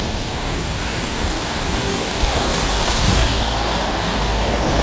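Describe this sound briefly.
Steady rushing wind buffeting the microphone, heaviest in the low rumble.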